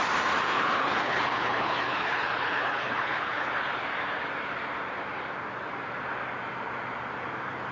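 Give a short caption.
Street traffic sound.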